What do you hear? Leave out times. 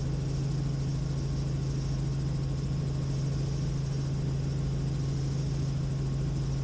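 Helicopter in flight: a steady, loud drone of rotor and engine with a strong low hum.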